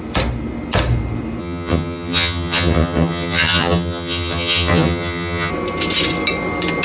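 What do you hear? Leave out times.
Steel being worked with hand tools over a steady workshop hum.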